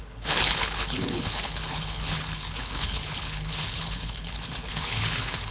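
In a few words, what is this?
food handling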